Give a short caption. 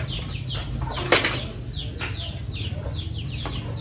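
A rusted old bicycle clanking and rattling as it is dragged out and handled, its metal frame and loose parts knocking.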